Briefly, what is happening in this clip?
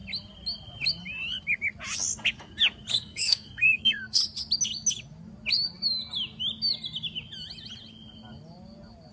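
Oriental magpie-robin (kacer) singing loud, varied whistles and chirps in three bouts.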